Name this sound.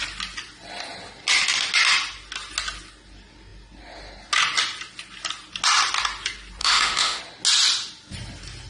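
phone holder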